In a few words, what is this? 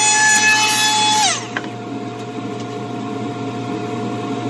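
trim router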